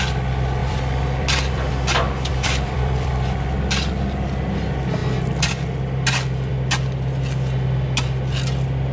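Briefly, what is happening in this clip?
Komatsu PC16 mini excavator's diesel engine running steadily while it digs, with a hand shovel scraping and clinking in gravel close by.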